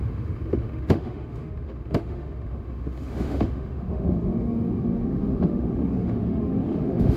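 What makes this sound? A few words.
cloth rubbing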